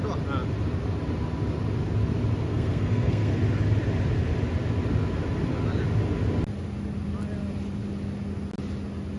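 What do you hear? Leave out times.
Steady low drone of running factory machinery around a wood-fired steam boiler.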